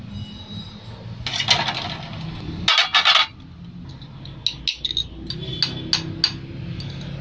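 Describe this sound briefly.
Small metal parts and tools clinking and knocking on a workbench in irregular clusters of sharp clicks, over a steady low hum.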